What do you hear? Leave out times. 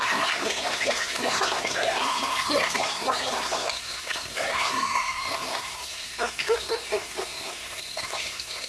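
Swimming-pool water splashing and trickling in scattered short bursts.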